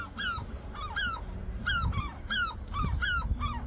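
Gulls calling in a rapid, continuous series, about three short arching calls a second, over a low rumble of wind on the microphone.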